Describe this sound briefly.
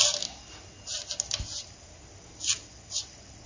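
Parchment paper rustling and crinkling in short bursts as half-baked shortcrust pastry braids are picked up and turned over by hand in a pan.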